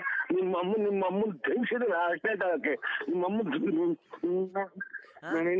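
Speech only: a voice talking rapidly, with a few brief pauses.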